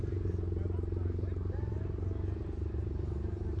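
An engine running steadily nearby, a low, even drone with a fast regular pulse, with people's voices faint behind it.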